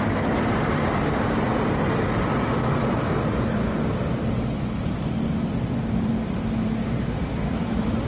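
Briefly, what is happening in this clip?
Pierce Quantum fire engine running steadily to drive its fire pump.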